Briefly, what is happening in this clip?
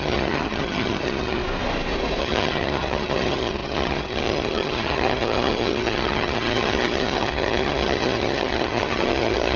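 Freight cars rolling past at speed: autoracks, a tank car and covered hoppers, steel wheels running on rail in a steady, unbroken rumble with a constant tone running under it.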